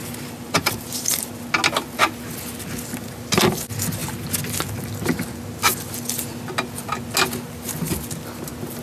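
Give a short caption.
Adjustable wrench clinking against a nut and bolt on a small steel frame as a fastener is tightened by hand, with scattered light taps and handling clicks.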